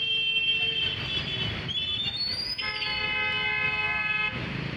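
Vehicle horns honking in road traffic: one horn sounds for about a second and a half at the start, and a longer held horn blast comes about three seconds in, over steady traffic noise.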